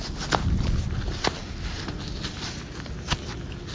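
Gloved fingers rubbing and scraping grit off a small dug-up metal ring: a scatter of small, irregular clicks and scratches.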